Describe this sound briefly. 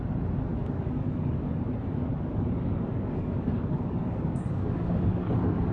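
Steady road and engine noise heard from inside a car driving on a freeway.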